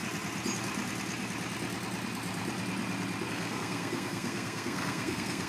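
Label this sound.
motorcycle engine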